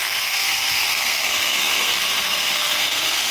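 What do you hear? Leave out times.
Electric angle grinder fitted with a small chainsaw bar, running steadily as its chain cuts down through a mango log, the motor's pitch wavering slightly under the load.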